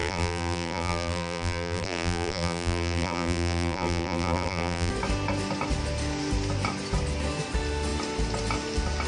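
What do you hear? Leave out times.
Slivered ginger sizzling in hot oil in a wok as it is stirred with tongs, with frequent sharp clicks and scrapes of the tongs against the pan.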